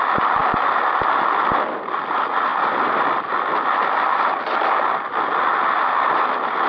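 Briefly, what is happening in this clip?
Onboard sound of an HPI WR8 Flux brushless electric RC rally car driving fast over gravel.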